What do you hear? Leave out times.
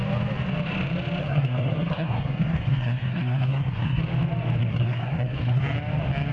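Engines of a pack of banger racing cars running hard around an oval track in a loud, steady drone. The engine notes rise and fall as the cars accelerate and ease off.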